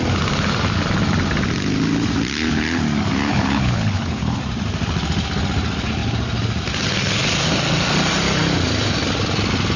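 Rigid-framed Ariel single-cylinder four-stroke trials motorcycle riding a section at low speed. Its engine pitch rises and falls with the throttle about one and a half to three and a half seconds in, then runs more steadily, and a hiss joins in about six and a half seconds in.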